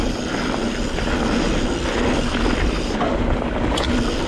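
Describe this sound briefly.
Yeti SB140 mountain bike ridden down a rough downhill trail: a steady rushing noise of wind on the microphone and tyres running over dirt and rock.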